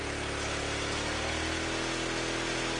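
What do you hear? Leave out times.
Small gas engine of a hydraulic log splitter running without let-up.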